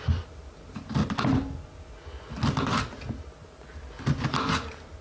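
Kitchen knife cutting through a peeled lemon and knocking on a wooden chopping board, in short groups of knocks every second or so.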